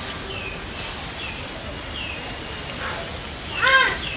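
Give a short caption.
Chickens calling.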